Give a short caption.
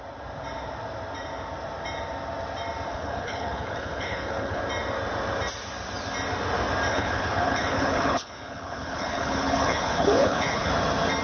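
Amtrak Genesis diesel locomotive and its train approaching and passing close by.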